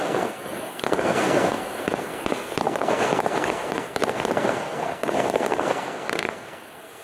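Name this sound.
fireworks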